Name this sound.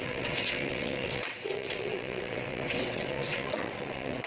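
dough slapping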